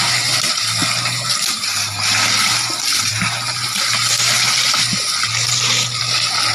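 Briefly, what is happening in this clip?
Wet mud squelching and splattering as an elephant rolls and shifts its body in a mud wallow, with scattered sharp slaps. A steady low hum runs underneath, breaking off briefly a few times.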